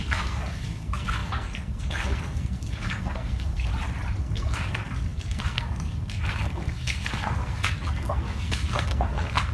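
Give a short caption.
Footsteps splashing and sloshing through shallow standing floodwater, with many small irregular splashes and drips over a steady low rumble.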